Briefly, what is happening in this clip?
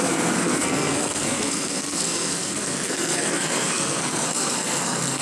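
Electric arc welding on steel: the arc crackles and hisses steadily while a bead is laid.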